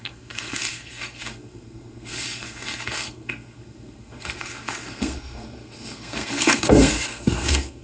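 Soft rustling and handling of a small fabric wallet as it is opened, folded and turned over by hand. About seven seconds in comes one loud thump, with a smaller knock half a second later.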